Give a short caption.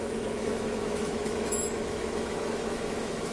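Automatic filter-bag sewing line running steadily, its industrial sewing heads stitching the seam of a felt filter-bag tube as it feeds through.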